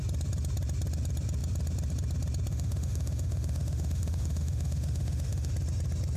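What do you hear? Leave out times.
Harley-Davidson CVO's Twin Cam 45-degree V-twin idling steadily just after it has started.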